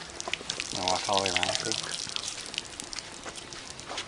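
Water pouring and splashing from the spout of a borehole hand pump onto a concrete apron as its handle is worked.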